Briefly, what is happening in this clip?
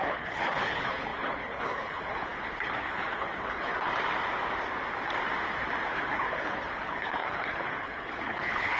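Ice skate blades scraping and carving across the ice during hockey practice, a steady scraping hiss.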